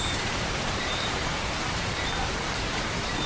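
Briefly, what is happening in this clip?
Steady rain falling, an even hiss of drops.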